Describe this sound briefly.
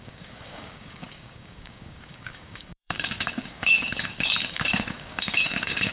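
Popcorn popping in a lidded metal kettle shaken over a campfire.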